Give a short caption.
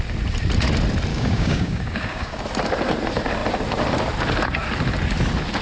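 Mountain bike running fast down a rough dirt downhill trail: a steady rush of tyre and wind noise with a low rumble, broken by frequent sharp knocks and rattles from the bike over stones and roots.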